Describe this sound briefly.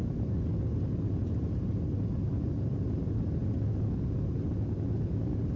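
Steady low rumble of a Boeing 737-700's CFM56-7B jet engines and rushing air, heard from inside the passenger cabin.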